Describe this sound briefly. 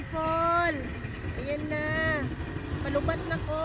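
A woman speaking over the low, steady running of a motorboat's engine.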